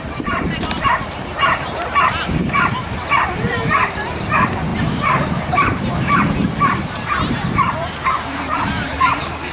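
Border collie barking in short, high yips at a steady pace of about two a second, kept up throughout as it works an agility course.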